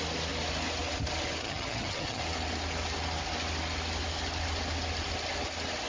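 A steady low machine hum with a faint hiss over it, and a single sharp knock about a second in.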